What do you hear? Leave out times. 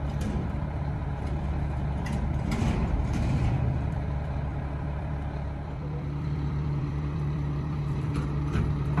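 Mack LR rear-loader garbage truck running steadily.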